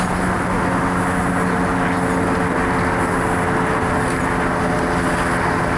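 A steady, low engine-like drone over outdoor background noise.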